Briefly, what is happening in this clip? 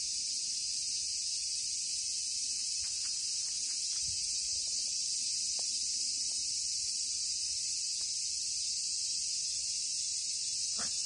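Steady high-pitched chorus of insects.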